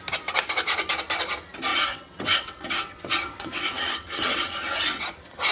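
Metal wire whisk scraping and rubbing around a cast-iron skillet in quick repeated strokes, working a thick roux of oil and flour.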